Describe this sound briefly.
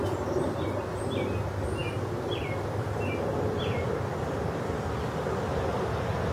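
Steady low outdoor rumble, like distant traffic, with many short, high chirps of small birds scattered through it.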